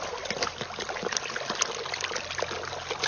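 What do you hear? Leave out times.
A dense crowd of fish splashing and slurping at the surface of a pond, mouths breaking the water: a continuous wet churning made of many small splashes and smacks.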